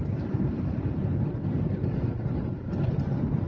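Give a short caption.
Steady road noise inside a car's cabin at highway speed: tyre rumble on asphalt with a low, even engine drone.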